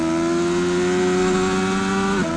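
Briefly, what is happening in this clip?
Sport motorcycle engine heard from onboard at speed, with wind rush.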